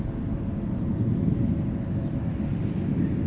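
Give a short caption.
Distant engine noise over a city.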